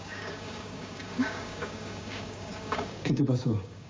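A woman crying, with a loud burst of sobbing near the end.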